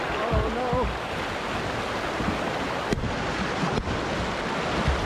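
Steady rushing noise of river water around a kayak, with wind buffeting the microphone. A brief wavering cry comes about half a second in, and two sharp ticks come a little after the middle.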